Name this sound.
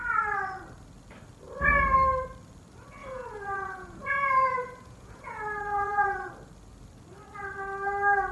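cat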